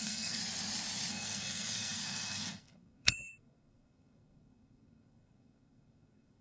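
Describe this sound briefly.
Six-wheeled Lego Technic vehicle driving on soap-wetted glass: its electric motor and gear train whir with a steady hiss.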